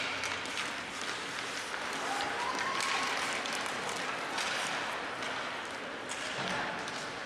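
A crowd of spectators clapping and cheering, with scattered shouts over a steady wash of crowd noise.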